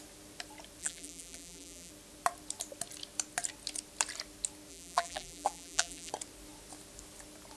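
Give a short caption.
Typing on a computer keyboard.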